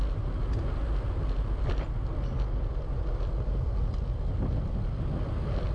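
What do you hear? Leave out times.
Steady rumble of wind and road noise on a bicycle rider's camera microphone while riding.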